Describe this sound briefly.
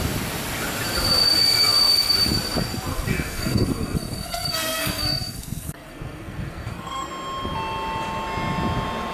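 Passenger coaches rolling past along the track, wheels running with a thin, high steady squeal.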